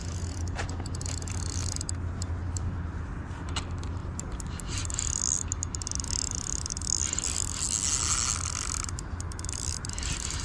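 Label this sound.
fishing reel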